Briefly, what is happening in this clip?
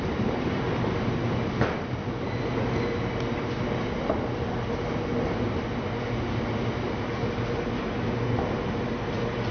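A GB Railfreight freight train of covered coal hopper wagons rolling steadily past, a continuous rumble of wheels on rail with a steady tone running under it and a few sharp knocks.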